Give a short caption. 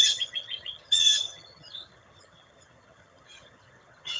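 Wild birds calling.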